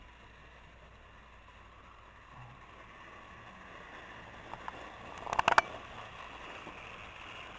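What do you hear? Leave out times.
Battery-powered Trackmaster toy train running along plastic track, its motor and wheels making a steady whir.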